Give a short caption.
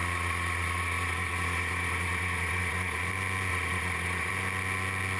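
Paramotor engine and propeller running at a steady cruise throttle, an even drone that holds one pitch.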